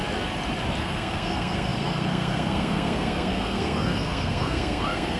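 Steady, distant jet engine noise from a Citilink Airbus A320 on final approach: a low hum under a broad hiss. In the second half a run of short rising chirps, about two or three a second, comes in over it.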